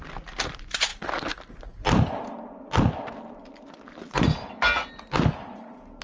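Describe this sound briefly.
Handgun shots fired one after another on a shooting stage, about a dozen in all.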